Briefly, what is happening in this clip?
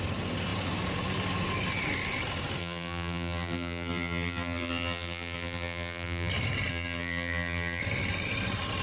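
Wood round-rod making machine running, its rotary cutter shaving a wooden pole into a round rod as the feed rollers push it through: a steady machine noise with a whine that wavers up and down as the cut varies.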